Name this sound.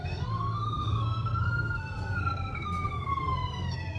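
siren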